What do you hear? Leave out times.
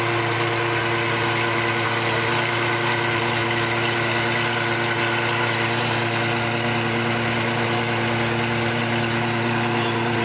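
A hypercar's engine idling steadily at a constant, even note, with no revving.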